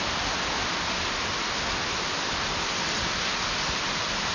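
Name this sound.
ambient noise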